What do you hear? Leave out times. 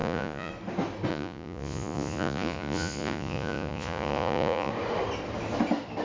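Inside a JR 651 series limited express car by the door, the train running: steady rumble with wheels clattering over rail joints and points, and a motor tone that drifts in pitch.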